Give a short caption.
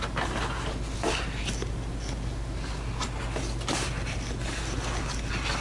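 Stiff double-weight fiber-based photographic prints being lifted and slid off a stack one after another: irregular paper swishes and light flicks and taps as each print is handled.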